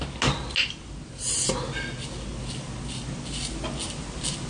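Two light clicks from a small hair-product container being handled, then a short hiss about one and a half seconds in, followed by faint, soft strokes of a small edge brush along the hairline.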